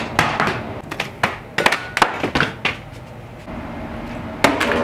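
Plastic water bottle being flipped and missing, landing with thunks and clatters on a wooden stool and hard surfaces: a quick run of knocks over the first three seconds, then two more about four and a half seconds in.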